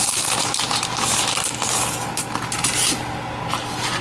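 Clear plastic packaging sleeve crinkling as hands handle and open it, a quick run of sharp crackles that dies down about three seconds in.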